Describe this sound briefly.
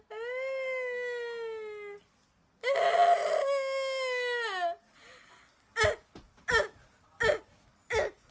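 A person's put-on, exaggerated crying voiced for a puppet.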